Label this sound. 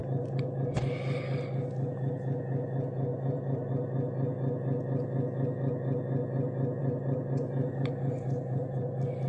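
hydraulic pump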